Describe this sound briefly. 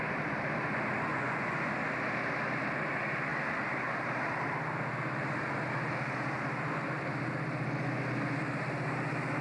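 Three 81 class diesel-electric locomotives, each with an EMD two-stroke V16, hauling a coal train as they approach.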